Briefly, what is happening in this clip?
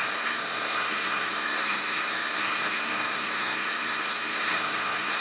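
Ford 4.6 single-cam V8 running, with a steady high-pitched whine/whistle from the front of the engine at the serpentine belt and pulleys. The noise comes only on a cold start below freezing.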